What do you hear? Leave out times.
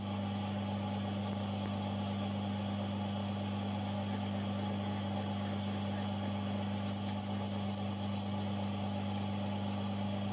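Metal lathe running while a drill bit in the tailstock chuck bores into a spinning stainless steel cylinder-liner blank.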